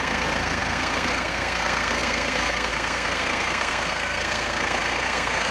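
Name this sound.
tractor engine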